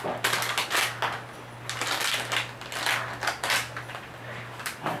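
Plastic candy wrapper crinkling in the hands as it is handled, in a string of short irregular crackles.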